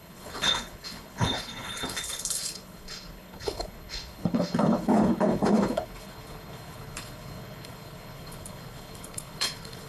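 Kitchen pots and utensils clattering: a few light clinks early, one with a brief ring, then a burst of louder knocking and clattering about five seconds in, and a single sharp click near the end, over a low steady hum.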